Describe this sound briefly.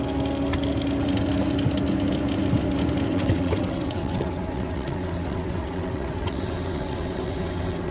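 Bay-Lynx volumetric concrete mixer running while it mixes dry concrete: a steady engine and machinery drone with a gritty churning noise.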